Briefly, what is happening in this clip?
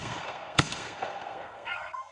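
Beagles baying as they run a rabbit, their voices rising and falling in repeated bawls.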